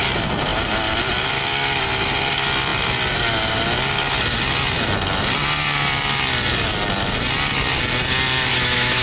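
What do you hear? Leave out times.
Two-stroke gasoline chainsaw running at high revs while cutting through a fallen tree limb, its pitch dipping and recovering over and over as the chain bites into the wood.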